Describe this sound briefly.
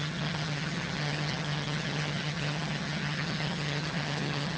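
Steady rush and splash of water pouring from a return pipe into a koi fry tank, over a constant low hum.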